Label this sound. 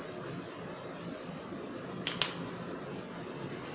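insect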